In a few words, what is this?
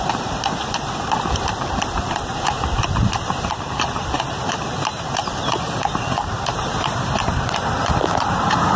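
horse hooves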